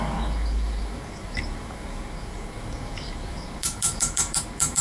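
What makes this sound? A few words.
micrometer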